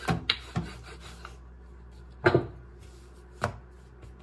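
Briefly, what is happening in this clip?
Wooden rolling pin rolling out puff pastry dough on a floured countertop: a steady rubbing, with about a dozen sharp knocks scattered through it.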